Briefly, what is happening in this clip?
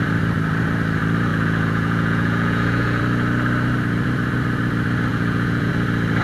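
Suzuki Bandit 650N's inline-four engine running at steady riding revs, heard from a camera mounted on the bike.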